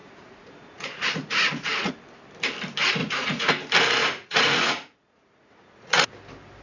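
Makita cordless impact driver driving screws into wood in several short bursts, with a short final burst about a second later.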